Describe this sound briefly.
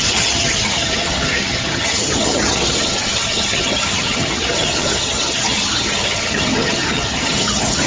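Cooling water spraying and splashing onto freshly cast aluminium rods as they come off a horizontal continuous casting line.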